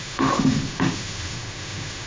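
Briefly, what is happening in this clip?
Steel spoon stirring tamarind juice through fried chillies and curry leaves in a frying pan over a steady sizzle.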